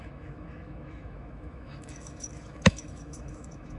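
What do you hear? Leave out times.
A kitten batting at a wand toy's paper streamers over a plastic ring track toy.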